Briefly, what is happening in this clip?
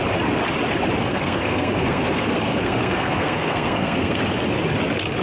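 Rushing mountain stream water, a steady rush around the wader.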